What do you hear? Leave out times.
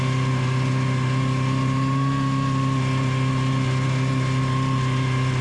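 Small single-engine snow vehicle running under way at a steady speed, its engine holding one even pitch with no revving.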